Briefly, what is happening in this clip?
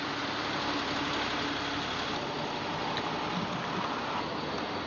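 Steady vehicle and road-traffic noise with engines running.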